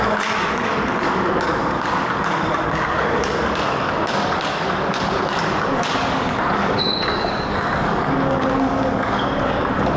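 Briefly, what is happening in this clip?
Table tennis rallying: the celluloid-type ball clicking off rubber paddles and ticking on the table in quick irregular strokes, over a steady hall background.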